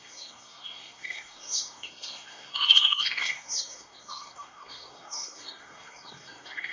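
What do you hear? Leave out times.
Wild birds chirping and calling, a rapid scatter of short high chirps with several louder whistled calls that sweep in pitch.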